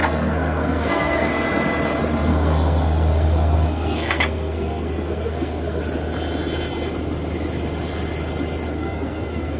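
Engine of a horizontal directional drilling rig running steadily with a low drone, a little louder for the first four seconds and then quieter. A brief high squeak sounds about four and a half seconds in.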